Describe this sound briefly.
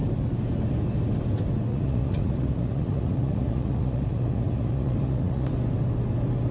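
Goodman gas furnace running with its front panel off: a loud, steady motor hum, with a few faint small ticks from handling the wiring.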